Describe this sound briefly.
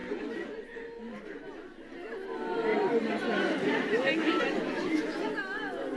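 Chatter of many overlapping voices in a large room. It eases off briefly.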